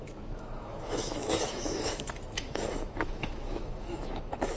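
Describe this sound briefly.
Close-up eating of red shrimp.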